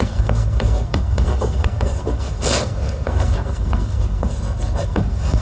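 Chalk writing on a chalkboard: a string of short taps and scratches as letters are written, with one longer scratch about two and a half seconds in.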